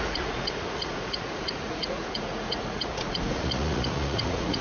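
Car turn-signal indicator ticking steadily, about three clicks a second, over a low engine idle.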